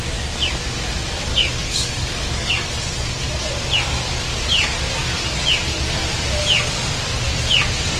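A chick peeping: about eight short, falling peeps, roughly one a second, over a steady low hum. There is a short hiss right at the start.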